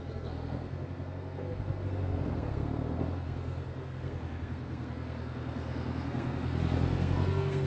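Large farm tractor's diesel engine running, getting louder as it pulls across the level crossing toward the microphone.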